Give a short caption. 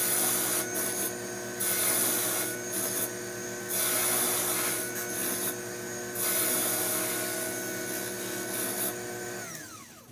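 Cue lathe motor running with a cutting tool taking repeated passes into a maple cue handle.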